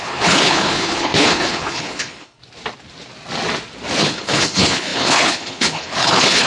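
Irregular rustling and scuffing noises, with a sharp click about a second in and a busier stretch of rustles in the second half.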